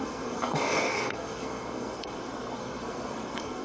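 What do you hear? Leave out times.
A few short, sharp knocks and a brief rustle over quiet room tone.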